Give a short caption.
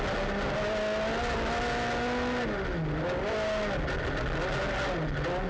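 Rally car engine heard from inside the cockpit.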